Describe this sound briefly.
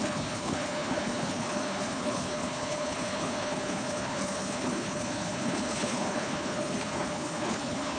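Miele Blizzard CX1 bagless cylinder vacuum cleaner running on maximum power while its floor head is worked over carpet: a steady motor whine with a hiss of air.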